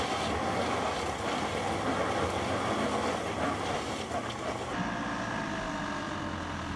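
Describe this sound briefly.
Off-road 4x4 engines running at low speed. First a Range Rover crawls up a rocky slope.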